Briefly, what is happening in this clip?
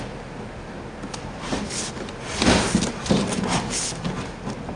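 Sheathed electrical cable being pulled by gloved hands through a hole in wooden wall framing: irregular rubbing and scraping, with scattered clicks and knocks.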